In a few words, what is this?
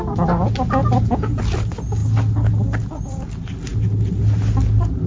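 chickens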